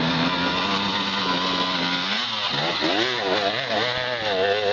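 Enduro motorcycle engine running at steady revs, then from about halfway revving up and down in quick bursts as the rider works the throttle climbing a steep dirt slope.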